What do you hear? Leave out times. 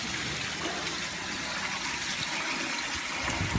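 Swimming-pool water trickling and lapping, with small scattered splashes and clicks.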